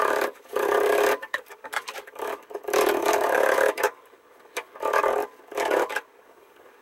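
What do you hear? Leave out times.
Light hammer taps on a copper wire winding around the base of wooden tongs, pounding the winding down tight.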